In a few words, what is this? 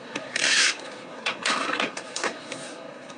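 tape runner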